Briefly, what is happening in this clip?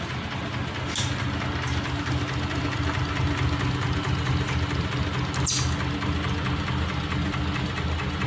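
Homemade magnet engine rig running.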